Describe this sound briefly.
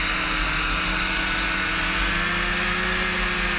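Rotax engine and propeller of a powered parachute running in flight, the engine note slowly rising and falling in pitch.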